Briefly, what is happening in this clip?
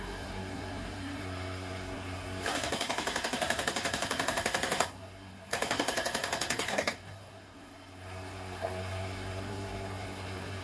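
Korean SH43 hydraulic rock breaker on a JCB backhoe hammering a rock.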